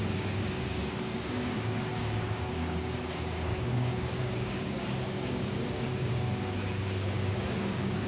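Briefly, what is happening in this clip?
Sheep-shearing handpiece on an overhead drive, running steadily as it cuts through a sheep's fleece: a continuous mechanical hum and buzz with a low drone that shifts slightly in pitch now and then.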